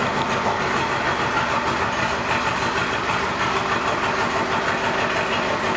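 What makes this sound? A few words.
motorcycle engine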